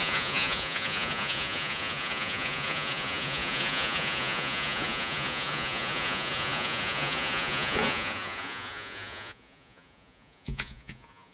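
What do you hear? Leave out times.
Tomato sauce sizzling and bubbling in a pan as a wooden spoon stirs it.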